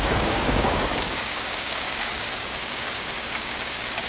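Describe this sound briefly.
Rain falling during a thunderstorm.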